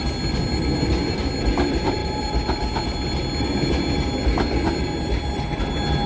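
Passenger coaches of a long-distance train rolling past at speed: a steady rumble of wheels on rails with irregular clicks, and a steady high-pitched tone over it.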